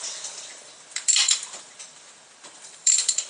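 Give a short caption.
Brief metallic clicks and clinks from a hand tool on the rocker arm adjusting nuts of a small-block Chevy 400, as the nuts are run down to zero lash during valve adjustment.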